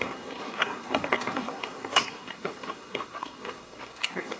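A person chewing a mouthful of rehydrated Waldorf salad with nuts in it. It is faint, with many small crunches.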